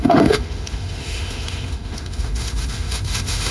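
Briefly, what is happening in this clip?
A thin plastic bag around a potted fern crinkling and rustling as it is cut at the tie with scissors and pulled open.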